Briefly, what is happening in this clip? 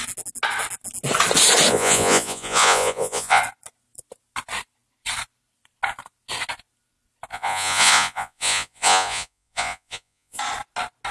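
Greyhound puppy nosing and pawing at a plastic puzzle feeder, its sliding covers clacking and scraping against the base in irregular bursts.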